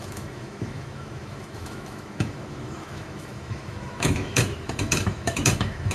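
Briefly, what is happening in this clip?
A spoon stirring thickening custard in a saucepan on a gas stove, knocking and scraping against the pan: a few single clicks.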